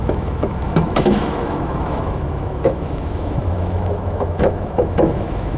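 Car bonnet being unlatched and raised: a few sharp clicks and clunks from the release catch and bonnet, the loudest about a second in, over a faint low hum.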